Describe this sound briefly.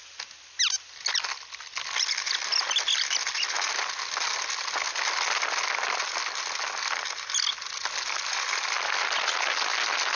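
Rapid clicking from a bicycle being walked along.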